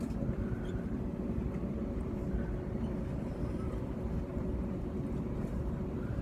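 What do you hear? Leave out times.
Airliner cabin noise while taxiing.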